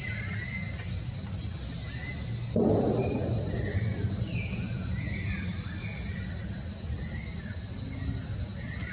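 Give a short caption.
Outdoor ambience of insects droning steadily on one high pitch, with birds chirping on and off.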